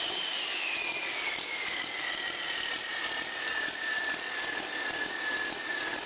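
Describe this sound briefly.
Cummins ISX inline-six diesel running on an engine stand, revved up and down. A high whine rises with each rev.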